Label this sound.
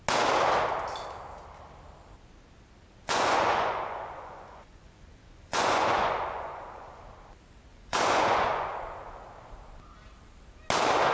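pistol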